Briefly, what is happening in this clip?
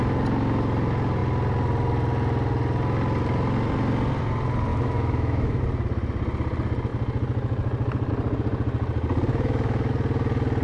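Engine of an off-road trail vehicle running steadily at an even speed.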